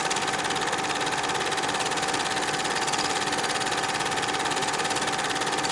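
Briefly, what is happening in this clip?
Super 8 film projector running steadily: a constant mechanical hum with one steady tone above it.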